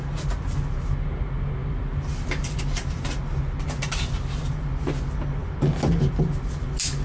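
Gloved hands handling a shrink-wrapped cardboard trading-card box: light rustles and taps, then a few sharper knocks in the last two seconds as the box is turned over and set down on the table. A steady low hum sits underneath.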